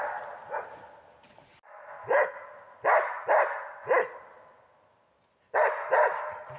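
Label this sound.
dog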